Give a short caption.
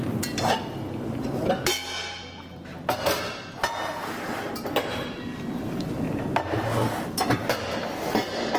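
Metal pots and pans being put away: irregular clanks and knocks of cookware set down against shelves and each other.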